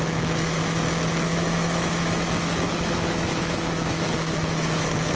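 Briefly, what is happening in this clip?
BMW S1000R's inline-four engine pulling at road speed.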